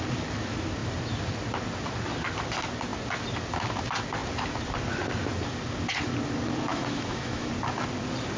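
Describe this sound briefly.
Two kittens playing in and around a plastic laundry basket of clothes: irregular light taps, clicks and scuffs of paws and claws on the plastic and the carpet.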